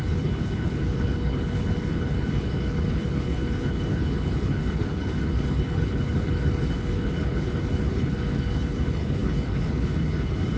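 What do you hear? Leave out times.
A Boeing 737-800's CFM56-7B jet engines heard from inside the cabin on final approach.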